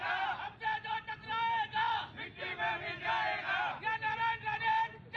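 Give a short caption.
A group of men chanting protest slogans in unison, loud shouted phrases repeated in a rhythm with brief breaks between them.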